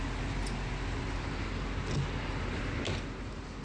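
Car driver's door being opened: two short sharp clicks about a second apart as the handle is pulled and the latch releases, over a steady low hum.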